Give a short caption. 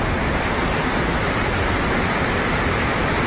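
Fast-moving muddy floodwater rushing, a loud steady wash of water.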